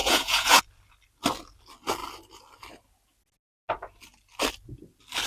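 Printed paper wrapping crinkling and tearing as it is pulled open by hand to unwrap a toy's accessories: a dense crackle in the first second, then short scattered crinkles and rustles.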